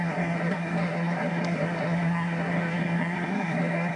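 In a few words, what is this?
machinery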